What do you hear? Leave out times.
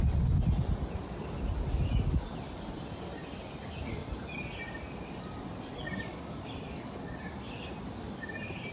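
Steady high-pitched insect chorus.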